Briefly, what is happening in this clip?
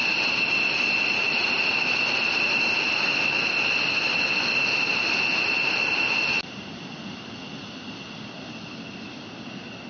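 F-15E Strike Eagle jet engines running on the flight line: a loud, steady high-pitched turbine whine over a broad rushing noise.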